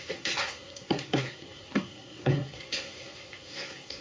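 Handling noises from a plastic Apple MagSafe power adapter being turned over in the hands and set down on a wooden table: a string of light, irregular clicks and knocks, with one louder knock about two seconds in.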